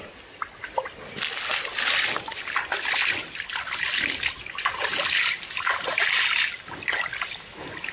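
Creek water splashing and sloshing in irregular bursts as a mini bull plunges into it and moves about. The splashing starts about one and a half seconds in and keeps going until near the end.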